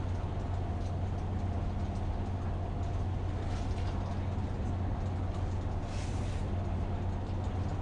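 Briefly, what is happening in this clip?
Dennis Dart single-deck bus's diesel engine running steadily under way, a constant low drone.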